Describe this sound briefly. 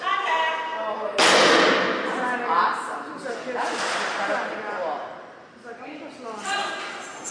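Mostly voices: people talking in a large echoing hall, the words too unclear to make out, with a few noisier, rougher stretches between them.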